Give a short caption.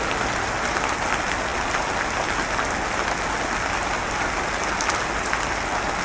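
Steady background hiss with a dense crackle of many small ticks, unchanging throughout.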